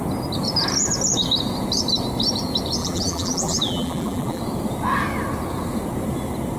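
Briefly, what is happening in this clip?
Birds singing before dawn.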